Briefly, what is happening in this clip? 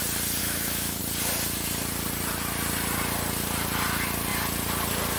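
Pressure washer running, a steady machine drone under the hiss of its high-pressure water jet spraying the mower's body and tyre, the hiss rising and falling as the wand moves.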